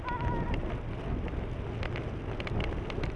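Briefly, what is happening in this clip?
Wind buffeting the microphone of a camera on a moving bicycle in a pack of cyclo-cross riders, a loud, steady low rumble.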